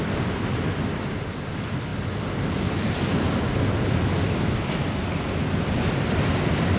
Soundscapes > Nature
Stormy sea on the island of Elba. Taken in a sheltered spot. What a spectacle!
beach, coast, ocean, sea, stormy, water, wave